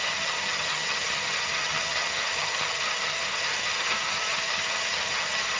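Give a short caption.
Film projector running: a steady mechanical whirr with a fast, fine clatter from its film-advance mechanism.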